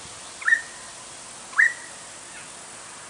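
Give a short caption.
Laughing kookaburra calling. A few short sharp single notes come first.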